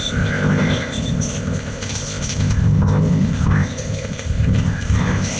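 Nissan Patrol GR Y61's engine running at low revs as the lifted 4x4 crawls forward off-road, its pitch rising and falling slightly with the throttle.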